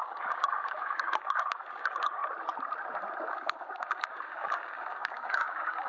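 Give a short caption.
Underwater reef sound picked up by a submerged camera: a muffled, steady water rush with gurgling, scattered sharp crackling clicks, and irregular low thumps.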